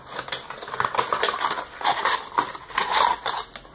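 A small cardboard product box being opened by hand: a run of irregular clicks, taps and rustles of cardboard and packaging, busiest around three seconds in.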